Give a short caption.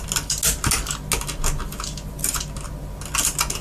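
Plastic keycaps being pulled off a BBC Master keyboard and dropped into a plastic tub: irregular light clicks and clacks.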